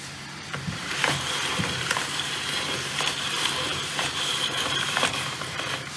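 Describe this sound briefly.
Pasta machine's noodle-cutting rollers turning as sheets of egg-noodle dough are fed through: three bouts of mechanical running with quick clicks, separated by short pauses. A faint low hum lies underneath.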